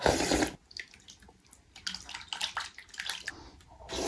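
A man slurping hand-rolled noodles in tomato-and-egg soup from a bowl: one loud wet slurp near the start, then softer, scattered slurps and mouth sounds.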